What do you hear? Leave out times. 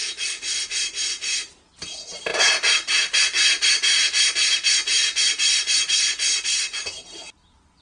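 An engine valve being lapped into its seat in a Briggs & Stratton side-valve block with a suction-cup lapping stick.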